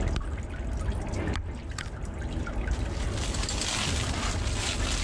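Clear plastic stretch wrap around a parcel crinkling as a hand grips it, loudest about three and a half seconds in, after two sharp clicks earlier.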